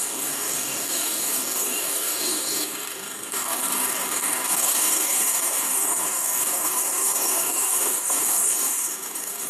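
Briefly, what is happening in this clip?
Band saw running and ripping wooden boards lengthwise into strips, a steady cutting noise.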